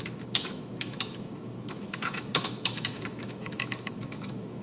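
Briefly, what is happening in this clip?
Typing on a computer keyboard: irregular runs of keystrokes with short pauses and a few sharper single key taps.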